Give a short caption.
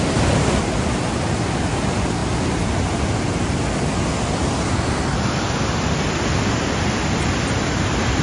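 Huka Falls on the Waikato River: a loud, steady rush of white water pouring through the narrow rock chasm.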